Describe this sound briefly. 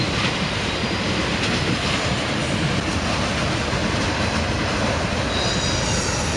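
Freight train passing close at speed.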